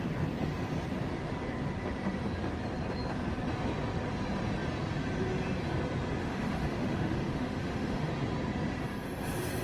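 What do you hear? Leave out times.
Coal hopper cars of a CSX freight train rolling past close by: a steady, loud rumble and clatter of steel wheels on rail, with thin wheel squeal riding over it.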